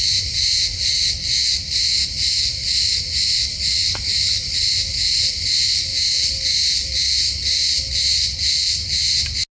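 Chirping insects in a steady pulsing chorus, about two pulses a second. The sound starts and stops abruptly.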